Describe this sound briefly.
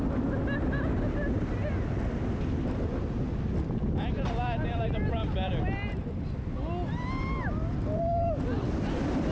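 Roller coaster ride from on board: loud wind buffeting on the microphone and rumbling from the train, with riders yelling and whooping at intervals.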